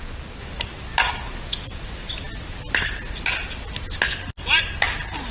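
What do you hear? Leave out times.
Pickleball paddles striking the hard plastic ball back and forth in a doubles rally: a series of sharp pops at irregular intervals.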